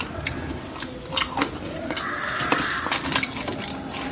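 Close-up biting and chewing of a cob of corn from a seafood boil, heard as scattered small wet clicks and crunches.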